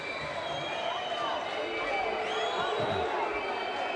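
Crowd in a sports hall: a steady background of chatter from the stands with scattered faint calls, while spectators wait on a penalty shot.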